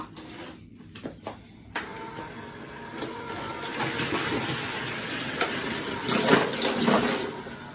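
A few light plastic clicks of toy cars being handled, then from about two seconds in the Hot Wheels Super Ultimate Garage's battery-powered spiral elevator running with a steady mechanical whir and plastic rattle, loudest a little before the end.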